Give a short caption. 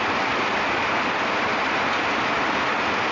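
Hailstorm: hail and rain pouring down hard, a dense, steady roar with no let-up.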